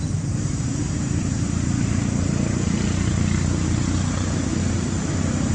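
Steady outdoor background noise: a constant low rumble under a high, even hiss, with no monkey calls.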